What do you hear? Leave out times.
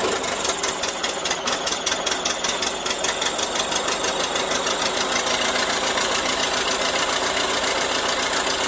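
Starter cranking the 450 garden tractor's twin-cylinder engine in long stretches without it catching, the engine having sat unused.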